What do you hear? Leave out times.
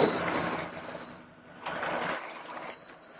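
Chevrolet Suburban's brakes squealing, a high steady shriek that comes and goes.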